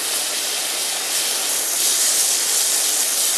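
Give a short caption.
Pork slices sizzling on a hot black stone grill plate.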